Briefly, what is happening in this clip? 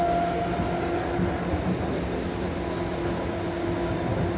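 Seibu 2000-series electric train, set 2085F, running on the Ikebukuro Line. First a steady motor and gear hum with rumbling rail noise.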